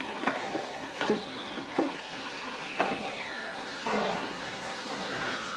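A few sharp knocks, each about a second or so apart, over a faint murmur. A thin high tone slides slowly downward through the second half.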